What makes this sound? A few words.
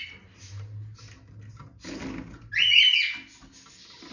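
canary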